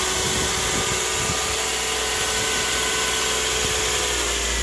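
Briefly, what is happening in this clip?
A 2000 Mercedes-Benz S280's 2.8-litre V6 idling after a cold start, heard from the open engine bay.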